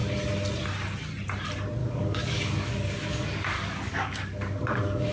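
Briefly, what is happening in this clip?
A utensil stirring and scraping in a cooking pot of simmering menudo, with several short clinks, over a steady low hum.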